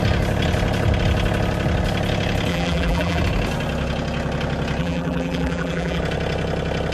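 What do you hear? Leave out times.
Bobcat CT2025 compact tractor's diesel engine idling steadily.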